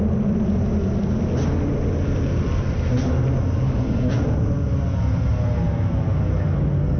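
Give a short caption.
Motorcycle engine under hard acceleration, its pitch climbing and dropping back again several times as it is run up through the gears, over steady wind rush.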